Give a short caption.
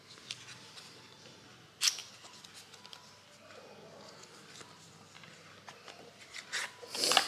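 Hands handling and opening a small cardboard lipstick box.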